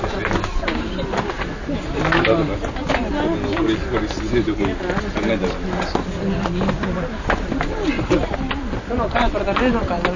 nikkō, tōshō-gu shrine, path of the 200 steps
on the path of the 200 steps a stairway leading to the grave monument of Tokugawa leyasu the founder of the Tokugawa dynasty. while walking up a boy slips of the steps and fells down, other kids laugh out loud, then the walk up the stone steps continous.
international city scapes and topographic field recordings